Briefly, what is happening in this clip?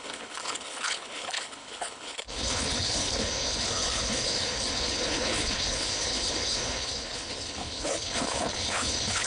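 Wet cement mortar being pressed and scraped onto a stone wall while plastering, heard as scattered faint scrapes and clicks.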